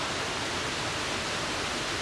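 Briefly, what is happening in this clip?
Sahale Falls, a tall waterfall, pouring into its plunge pool: a loud, steady, unbroken rush of falling water.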